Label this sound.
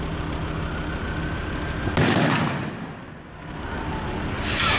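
car fire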